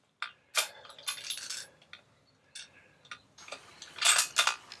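Sharp metallic clicks and short rattles close by, scattered irregularly, with the loudest pair about four seconds in.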